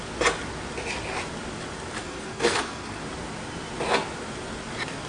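Wooden spoon scraping and smoothing soft mousse inside a stainless steel mousse ring: three short scrapes with a few fainter ones between.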